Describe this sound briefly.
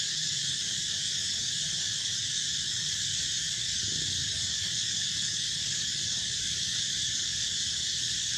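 Steady, loud chorus of insects: a continuous high-pitched buzz that holds unchanged throughout.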